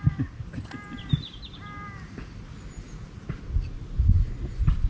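A crow-family bird cawing three times, about a second apart, with a small bird chirping faintly once between them. A few low thumps come near the end.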